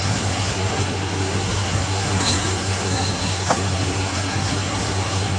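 A puri deep-frying in hot oil in a wok, the oil sizzling steadily over a steady low hum. A single click about three and a half seconds in.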